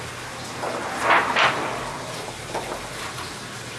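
Brief handling noises of the thin plastic and metal parts of a dismantled LCD monitor's backlight: a light click at the start, then two short swishes about one and a half seconds in, the second the loudest.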